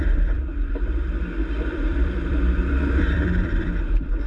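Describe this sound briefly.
A 4x4 off-road vehicle driving slowly over a rough, rocky track.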